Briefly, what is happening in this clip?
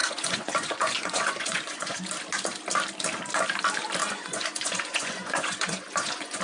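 Hands squelching and slapping raw chicken pieces coated in beaten egg in a large metal bowl: a dense run of wet, sticky squishes and small slaps as the meat is kneaded and turned.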